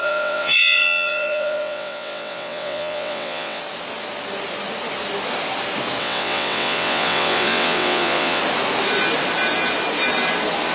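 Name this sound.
temple bell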